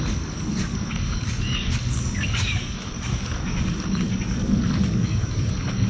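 Outdoor ambience at the water's edge: a low steady rumble and a thin high steady tone, with a few short bird chirps about two to three seconds in.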